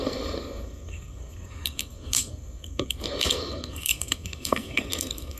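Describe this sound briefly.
Clear transfer tape being peeled off the paper backing of a cut vinyl decal: irregular bursts of crackly tearing and crinkling, with scattered sharp ticks between them.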